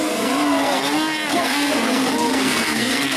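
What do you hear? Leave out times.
Several 1600cc autocross sprint buggies racing on a dirt track, their engines revving up and down in pitch against each other in a steady loud din.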